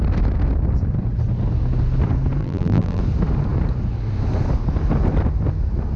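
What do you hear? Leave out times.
Wind buffeting the microphone in a 2009 Pontiac Solstice driven with its top down, with the car's engine running steadily underneath.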